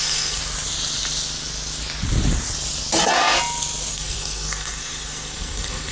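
Monkfish fillets sizzling steadily on a hot, oiled barbecue hotplate. A low thud comes a little over two seconds in, and about three seconds in there is a sharp metallic clank with a short ring, the loudest sound here.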